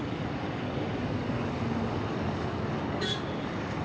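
Steady road traffic noise: an even rush of vehicles on a busy road with a faint engine hum, and one short sharp sound about three seconds in.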